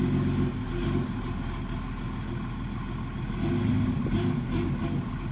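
The ZiL-131 fire truck's V8 petrol engine runs at low revs as the truck creeps forward. It swells slightly at the start and again about three and a half seconds in.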